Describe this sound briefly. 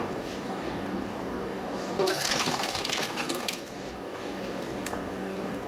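Thick homemade cream of mushroom soup poured from a skillet into a large stainless steel mixing bowl.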